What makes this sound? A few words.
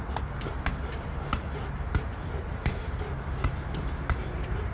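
ball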